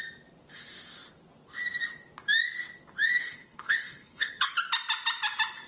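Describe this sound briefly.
Homemade turtle-shell turkey pot call with a slate surface, played with a sycamore stick as the striker: several runs of quick, high-pitched, squeaky yelps with short pauses between them.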